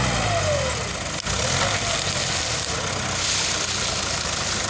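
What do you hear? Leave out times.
Diesel engines of a Fiat 480 and a Fiat 640 tractor running hard under load, pulling a loaded sugarcane trolley together. The engine note dips and climbs a few times.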